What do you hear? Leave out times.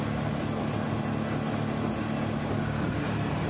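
Small fishing boat's engine running steadily under way, with wind and water rushing past the hull.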